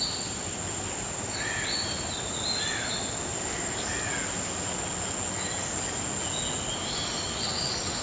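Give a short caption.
Forest ambience.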